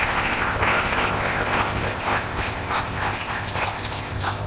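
Ringside crowd applauding, a steady mass of clapping that eases off slightly near the end.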